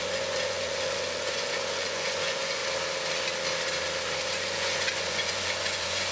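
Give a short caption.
New Holland tractor engine running steadily under load while pulling a seed drill through dry soil, with a constant hum and dense noise.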